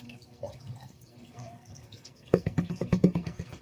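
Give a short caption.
Water dripping and swishing in a plastic gold pan as it is handled.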